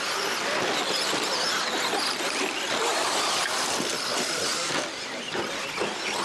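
Several radio-controlled 2WD short course trucks racing together, their motors whining up and down in pitch as they speed up and slow down, with a few sharp knocks among them.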